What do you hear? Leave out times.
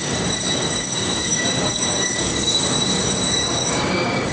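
Machinery in a meat-cutting room giving a steady high-pitched whine over a low hum.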